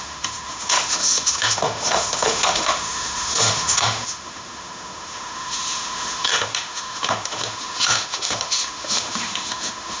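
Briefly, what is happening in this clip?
Hard plastic parts of a Hot Wheels Race & Rinse car wash playset being handled and snapped together: irregular clicks, taps and knocks, in quick clusters with short gaps.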